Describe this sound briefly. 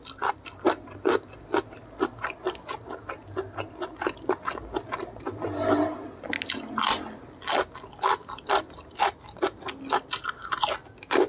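Close-miked chewing and crunching of a hand-fed mouthful of rice with blood-clam sambal and petai beans.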